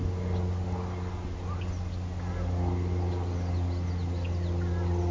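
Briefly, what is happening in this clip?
A steady low motor-like hum, shifting a little in pitch, runs throughout and is the loudest sound.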